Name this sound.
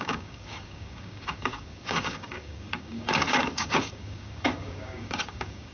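socket set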